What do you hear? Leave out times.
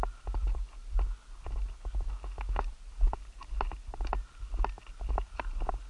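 Footsteps of people walking on a gravel road: steady crunching at a walking pace, each step with a low thud.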